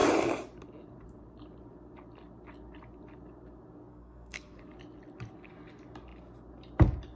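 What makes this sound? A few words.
chewing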